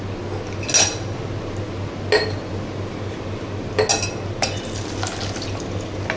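About five short clinks and knocks of kitchenware: a stainless steel mesh strainer and glass bowls being handled and set down, over a low steady hum.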